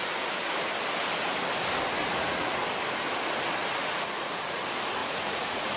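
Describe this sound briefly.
Steady rush of moving water, a continuous even noise with slight swells in level.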